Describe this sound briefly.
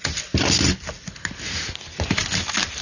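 Cardboard and plastic packaging being rustled, torn and handled as a box of toys is unpacked.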